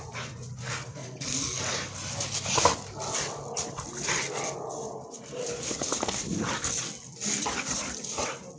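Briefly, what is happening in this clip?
Two dogs playing and moving about, with irregular scuffs and clicks and occasional dog whimpers.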